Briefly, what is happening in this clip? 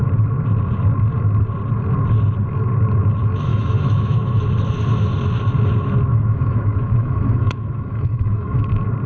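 Steady rumble of a mountain bike rolling over pavement, picked up by a GoPro riding along: tyre and wind noise with a low drone that never lets up.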